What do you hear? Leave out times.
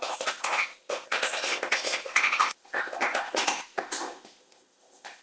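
Thin hardwood strips clacking against each other and the wooden bench as they are handled, sorted and stacked by hand: quick, irregular runs of light wooden knocks with brief pauses between.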